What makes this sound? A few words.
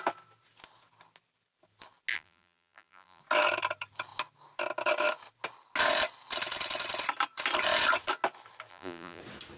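sewing machine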